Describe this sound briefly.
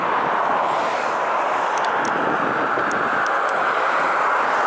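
Twin propeller engines of a Canadair amphibious water bomber at takeoff power as it rolls, lifts off and climbs past.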